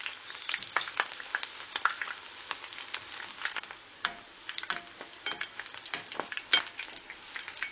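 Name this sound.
frying food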